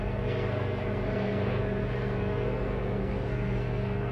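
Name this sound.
aircraft engine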